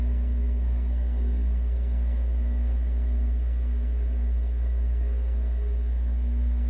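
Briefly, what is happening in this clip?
Subaru Impreza's flat-four boxer engine idling through an STI performance muffler, heard at the quad tailpipes: a steady, deep exhaust rumble that holds an even level.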